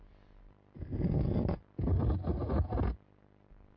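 A heavy drawer or piece of furniture being shoved across a floor in two scraping pushes, the first about a second in and the second just after it.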